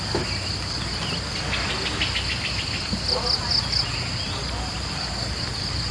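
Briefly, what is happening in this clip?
Outdoor insect chorus: a steady high-pitched shrill.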